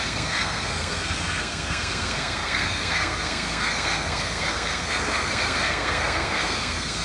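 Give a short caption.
Pressure washer spraying a water jet onto house siding and eaves: a steady rushing hiss.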